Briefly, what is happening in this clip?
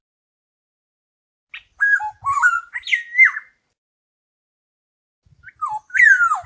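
Black-naped oriole calling.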